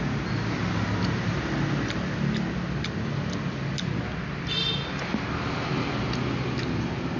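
Steady low background rumble, with scattered faint clicks, a brief high-pitched squeak about four and a half seconds in and a sharp click just after it.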